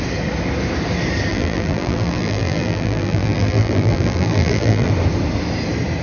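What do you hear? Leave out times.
Double-stack intermodal freight cars rolling past: a steady rumble of steel wheels on rail with clickety-clack over the rail joints and a faint wheel squeal.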